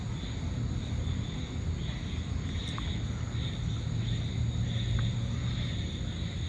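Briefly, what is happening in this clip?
Evening insect chorus.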